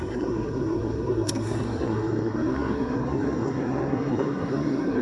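Boat motor running steadily, a low even drone that slowly grows louder, with a single sharp click about a second in.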